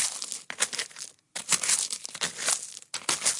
Footsteps Walking On Gravel Stones Very Slow Pace
Asphalt, Beach, Boots, Clothing, Concrete, Fabric, Fast, Footsteps, Gravel, Loose, Man, Outdoors, Path, Pavement, Road, Rock, Running, Sand, Shoes, slow-pace, slow-speed, Sneakers, Snow, Staggering, Stone, Stones, Trainers, Trousers, Walking, Woman